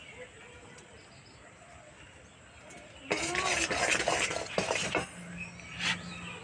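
Metal kitchenware scraping and clinking for about two seconds, starting about three seconds in, ending in a sharp metallic tap, with a lighter tap about a second later.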